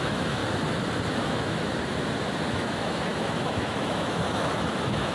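Ocean surf breaking and washing up the beach, a steady, unbroken noise.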